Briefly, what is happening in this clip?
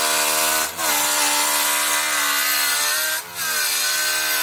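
Canary wood blank spinning on a wood lathe while a gouge cuts it from square to round.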